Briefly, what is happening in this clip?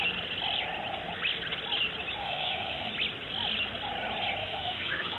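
Bush ambience of many small birds chirping.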